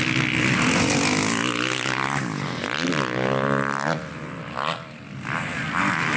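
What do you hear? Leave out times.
Motocross race bikes racing past on a dirt track, their engines repeatedly revving up and dropping back as the riders go through the jumps and turns.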